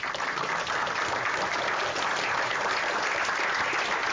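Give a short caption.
Audience applauding.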